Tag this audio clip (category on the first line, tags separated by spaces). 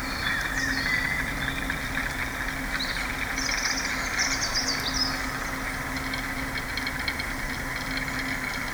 Soundscapes > Nature
natural-soundscape field-recording nature modified-soundscape sound-installation weather-data raspberry-pi soundscape phenological-recording alice-holt-forest data-to-sound Dendrophone artistic-intervention